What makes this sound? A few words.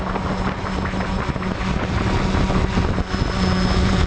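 drone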